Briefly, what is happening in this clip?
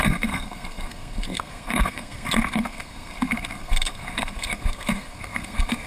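A climber moving hand over hand on rock and fixed chains: irregular knocks, scuffs and rustles of gloved hands and body against the granite and metal.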